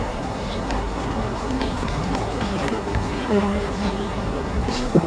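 A fly buzzing close to the microphone, its wavering drone starting about two and a half seconds in.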